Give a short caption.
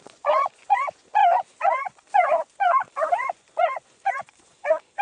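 A pack of beagles baying as they run a rabbit's track.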